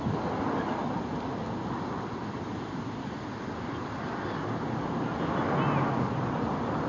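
Steady outdoor noise at a playing field: wind rumbling on the microphone, with faint distant voices.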